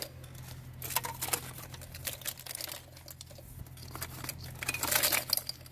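Close handling noise: scattered clicks, rattles and crinkling of plastic and wiring being worked, louder for a moment about four and a half seconds in, over a steady low hum.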